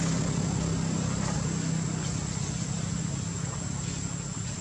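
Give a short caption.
A motor running steadily with an even low hum, with a thin high steady tone over it.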